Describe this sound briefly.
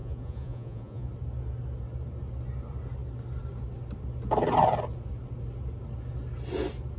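Steady low electrical hum from a powered pinball board test rig.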